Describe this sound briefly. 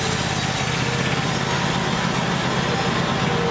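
Wood-Mizer LT35 portable band sawmill running steadily, its blade sawing through a walnut log.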